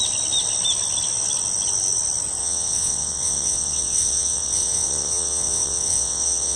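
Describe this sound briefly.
Steady, high-pitched insect chorus: two continuous shrill tones with no break, over a low steady rumble.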